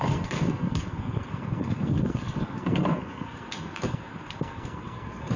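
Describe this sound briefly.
Pieces of wood and tools handled on a worktable: irregular knocks, clicks and clatter.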